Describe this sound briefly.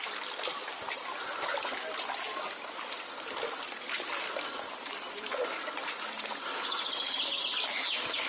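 Songbirds singing.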